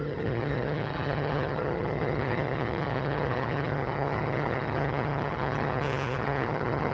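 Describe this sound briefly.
Racing sidecar's engine running hard, its pitch climbing and dropping back again several times as it shifts up through the gears, over a steady rush of noise.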